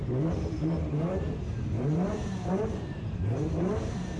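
Car engine revving in a series of short blips, its pitch rising and falling back about five times.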